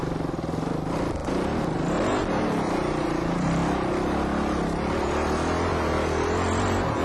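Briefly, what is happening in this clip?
Dirt bike engine running under the rider.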